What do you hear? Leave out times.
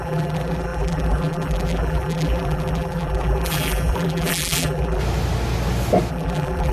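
City bus interior.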